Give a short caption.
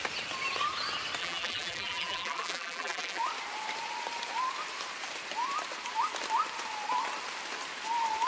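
Nature ambience of many animal calls: short rising chirps repeating over a steady background hiss.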